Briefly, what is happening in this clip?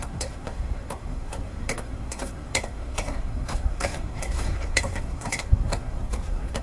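Spoon and fork clicking and tapping against plates at an uneven pace as people eat, with some soft low bumps and a faint steady hum underneath.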